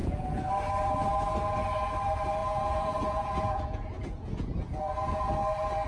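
Steam locomotive's chime whistle blowing two long blasts, a steady chord of several notes; the second blast begins about a second after the first ends and is still sounding at the end. Underneath is the constant rumble and clatter of the train rolling.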